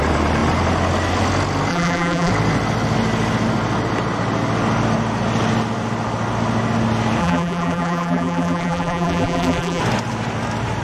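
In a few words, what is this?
tractor engine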